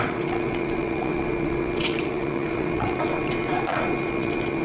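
A flat spatula scraping and knocking in a metal pan as cooked poha is scooped into a plastic bowl: a few short scrapes and taps, the loudest near four seconds in. A steady electrical hum runs underneath.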